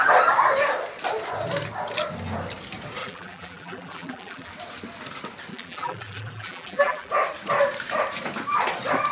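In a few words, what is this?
dog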